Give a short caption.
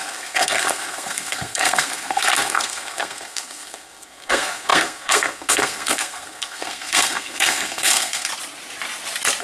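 Machete chopping into a stalk of iron bamboo: a few faint ticks.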